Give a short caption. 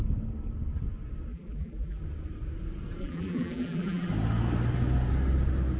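A car passing out of sight.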